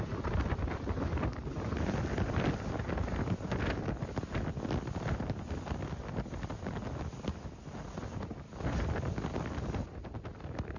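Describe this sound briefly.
Loud, gusty wind buffeting the microphone.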